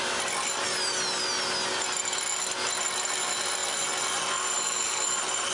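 Air die grinder running steadily, its abrasive disc grinding the edge of a steel lawn mower blade to sharpen it.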